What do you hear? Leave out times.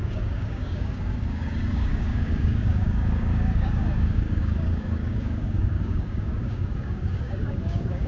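Street traffic ambience: motorbike and auto-rickshaw tuk-tuk engines running as a steady low rumble, with people talking.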